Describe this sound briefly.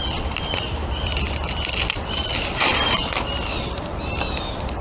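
Close-up crackling, tearing and rustling of a raw onion's dry papery skin as it is handled and peeled, in many short sharp bursts.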